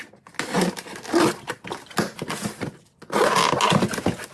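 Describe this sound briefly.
Utility knife slicing along packing tape on a cardboard box, with tape tearing and cardboard scraping.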